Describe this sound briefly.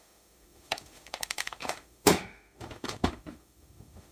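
A plastic bottle knocking and clattering against a table as it is handled and tossed: a run of quick clicks.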